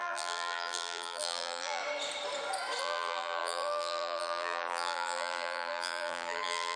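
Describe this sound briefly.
Basketball bouncing on a hardwood court in a large, echoing sports hall, mixed with voices calling out.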